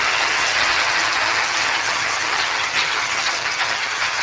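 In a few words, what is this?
applause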